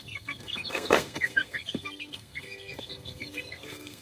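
Young kampung chickens, about four weeks old, peeping and cheeping in short repeated calls, with one louder rustling burst about a second in.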